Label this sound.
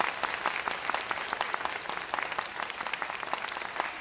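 applause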